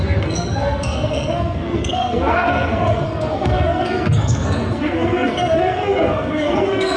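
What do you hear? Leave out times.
Gym crowd talking and calling out over a basketball game, with a basketball bouncing on the hardwood court at intervals, echoing in the large hall.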